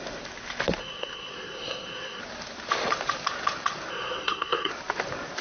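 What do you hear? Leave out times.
Airsoft gunfire in short sharp cracks.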